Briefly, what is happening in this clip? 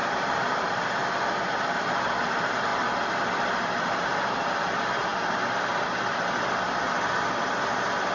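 Kearney & Trecker horizontal milling machine slab-milling a cast-iron power hammer crosshead with a helical roughing mill on the arbor: a steady cutting noise over the running spindle drive.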